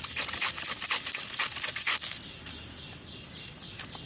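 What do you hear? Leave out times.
Cabbage being shredded finely on a bonti blade.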